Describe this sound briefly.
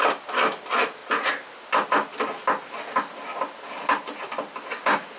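Hand screwdriver backing out the mounting screws of an outlet from a plastic electrical box.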